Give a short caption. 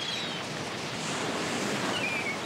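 Ambient seashore soundscape gradually growing louder: a steady wash of surf with a few short, high bird calls.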